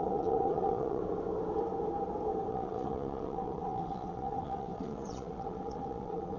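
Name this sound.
drone music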